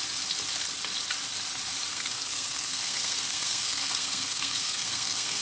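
Chicken pieces searing in hot avocado oil in a roaster pan: a steady high sizzle with scattered small pops and crackles as the meat browns.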